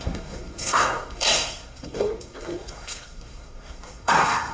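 Steel swords clashing in cut-and-thrust sword fighting: two ringing strikes about a second in, half a second apart, then a louder pair of clashes near the end.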